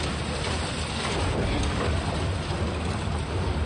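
Tracked demolition excavator's diesel engine running steadily while its jaw attachment breaks up a concrete floor slab, with rubble falling, over a steady hiss.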